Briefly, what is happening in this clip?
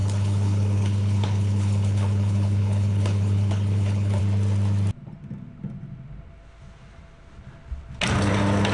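Electric meat grinder running with a steady motor hum while it grinds rubber bouncy balls.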